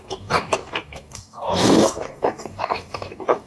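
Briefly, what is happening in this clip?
Close-miked eating sounds of a man chewing a mouthful of food: a dense run of wet mouth clicks and smacks.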